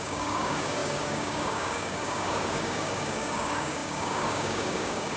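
Concept2 rowing machine's fan flywheel whirring, swelling and fading with each stroke.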